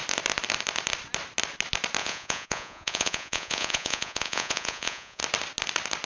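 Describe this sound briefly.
Firecrackers going off in a rapid, continuous crackle of sharp pops, with a few brief lulls.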